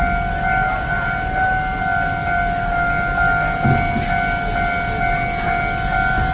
Keelung, Taiwan - Train passes
Traditional market next to the waiting train passes, Binaural recordings